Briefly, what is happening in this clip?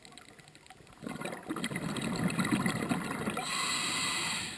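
A scuba diver breathing through a regulator underwater.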